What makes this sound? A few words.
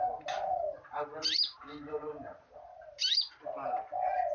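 songbird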